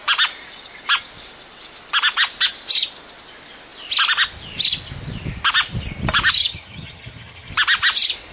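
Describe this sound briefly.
House sparrow chirping.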